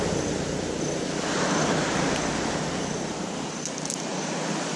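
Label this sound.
ocean waves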